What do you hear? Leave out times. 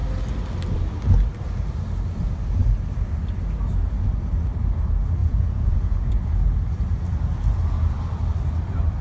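Low, steady rumble of a car driving slowly, heard from inside the cabin, with a few short louder knocks.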